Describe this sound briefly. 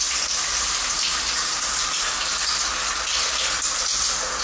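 Shower running: a steady hiss of spraying water with irregular louder spatters.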